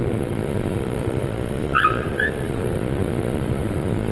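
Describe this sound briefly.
Steady traffic noise with a constant low engine hum from cars idling and moving slowly through the checkpoint.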